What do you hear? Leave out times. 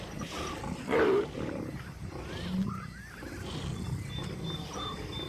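A lion pride growling over a kill.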